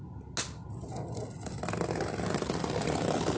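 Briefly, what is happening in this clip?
A cardboard television box being opened and handled.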